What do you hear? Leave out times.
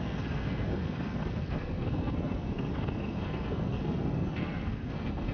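Paramotor engine and propeller running steadily in flight, heard from a few metres behind.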